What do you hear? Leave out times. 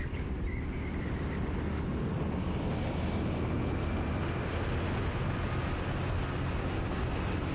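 Kart engine running hard at speed, with the rush of wind, heard from onboard the kart.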